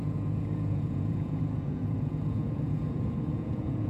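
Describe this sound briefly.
Coach engine and road noise heard from inside the passenger cabin while driving at speed. The engine note climbs slowly and steadily throughout.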